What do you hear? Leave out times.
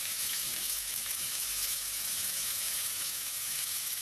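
Sliced ginger, onion, garlic and lemongrass sizzling steadily in hot oil in a nonstick pan.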